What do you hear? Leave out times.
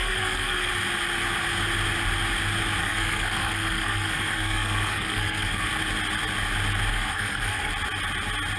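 Ski-Doo snowmobile running at a steady speed: a continuous engine drone with the hiss of track and wind.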